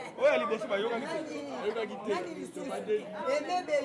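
Speech: a woman talking continuously.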